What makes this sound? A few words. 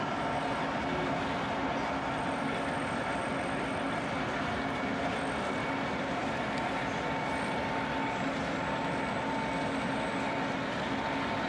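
RC bulldozer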